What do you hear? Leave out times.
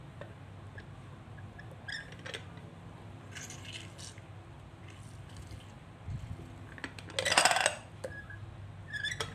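Metal clinks and knocks from a hand-lever juice press as its lever and cup are handled.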